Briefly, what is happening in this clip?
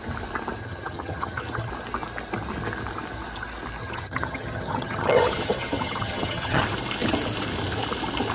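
A pot of moong dal with fish heads boiling hard, a steady bubbling and blipping.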